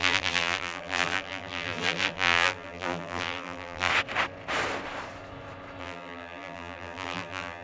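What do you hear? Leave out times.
Repeated bursts of rubbing and rustling noise close to the microphone, over a steady engine hum with several pitches.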